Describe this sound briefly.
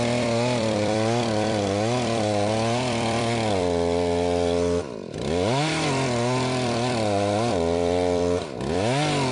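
ZimAni 450 two-stroke chainsaw running at high throttle while cutting into the base of a standing tree trunk, its engine pitch rising and falling as the chain bogs and frees under load.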